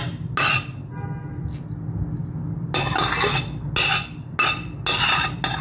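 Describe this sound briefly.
Metal spoon scraping scrambled egg and bell pepper out of a stainless steel pan onto a ceramic plate.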